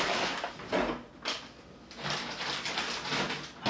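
Handling noises as a paper bag of flour is carried to the refrigerator and put away: paper rustling, a few knocks, and a sharp thud near the end.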